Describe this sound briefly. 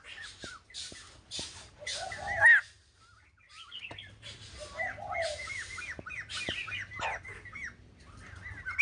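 White-crested laughingthrush calling in bursts of quick, repeated chattering notes.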